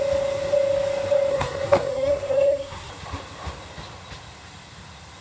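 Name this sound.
level crossing bell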